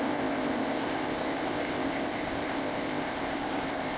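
Steady machine hum with a low, even droning tone and a faint hiss, unchanging throughout.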